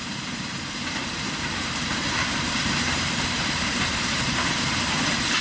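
Steady heavy-machinery noise: a Kobelco tracked excavator's diesel engine working under hydraulic load as it lifts and swings a loaded bucket, with a Rubblemaster mobile crusher running alongside.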